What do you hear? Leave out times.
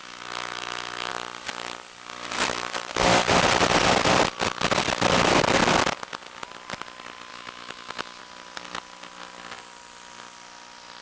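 Electric motor and propeller of an FPV radio-control plane under full power.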